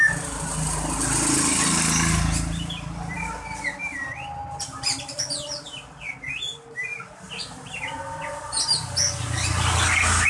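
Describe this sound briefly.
Caged greater green leafbird (cucak ijo) singing.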